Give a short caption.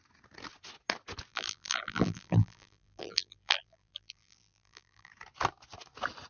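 Scissors cutting a sheet of construction paper in short, irregular snips, with the paper crackling and rustling as it is handled.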